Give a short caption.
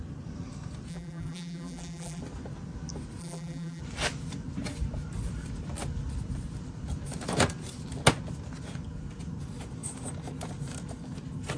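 Wiring and plastic trim being handled: a few rustles and clicks.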